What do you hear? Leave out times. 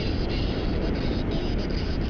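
Airflow buffeting the microphone of a camera riding on a tandem paraglider in flight: a loud, steady low rumble of wind noise.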